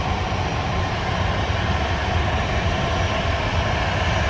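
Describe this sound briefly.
Boeing 737 jet engines running at taxi power: a steady whine and hiss over a low rumble as the airliner taxis.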